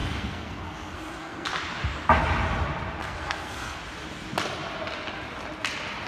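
Ice hockey play in a rink: sharp knocks of sticks and puck on the ice and boards every second or so, the loudest a heavy thud about two seconds in, over a steady arena hiss.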